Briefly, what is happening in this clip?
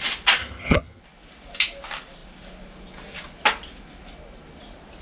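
Workshop handling noises as tools and welding cables are gathered up: scattered short scrapes and clicks.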